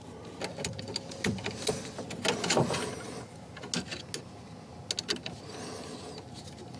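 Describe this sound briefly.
Clicks, scrapes and small metal rattles of hands wiring a duplex electrical receptacle with a screwdriver at a metal junction box. They come in irregular bursts separated by quiet pauses.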